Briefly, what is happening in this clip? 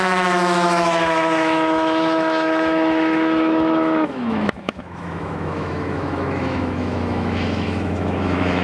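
Light STOL taildragger's piston engine and propeller going to full power for a takeoff run.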